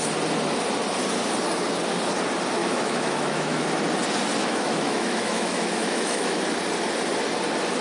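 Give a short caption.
Volvo B9TL double-decker bus running, heard from inside its lower-deck cabin: a steady mix of its rear-mounted six-cylinder diesel engine and road noise.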